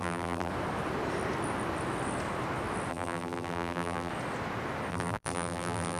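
Steady outdoor background noise, an even rumble and hiss with a faint low hum. It drops out for an instant near the end, where one shot cuts to the next.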